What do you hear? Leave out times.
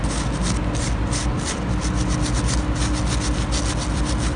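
A toothbrush scrubbed back and forth over the frayed end of a paracord strand, a long run of quick scratchy strokes of nylon bristles on cord.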